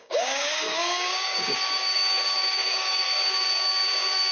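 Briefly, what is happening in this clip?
Black+Decker cordless drill with a hole saw cutting a hole through a plastic box panel. A couple of short trigger blips come first.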